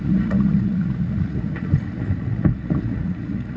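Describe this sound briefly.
Water rushing along the hull of a Viper sportboat under sail, with wind buffeting the deck-mounted camera's microphone.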